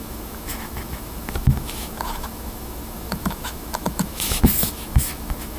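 Scattered light clicks and taps of a computer keyboard and mouse being worked, with one sharper knock about one and a half seconds in and a cluster of clicks near the middle to end.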